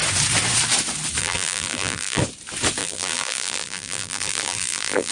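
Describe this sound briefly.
Bubble wrap being cut with scissors and pulled off a bottle: plastic crinkling and rustling with many irregular crackles.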